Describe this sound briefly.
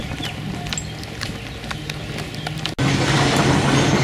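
Bus engine running with scattered rattling clicks.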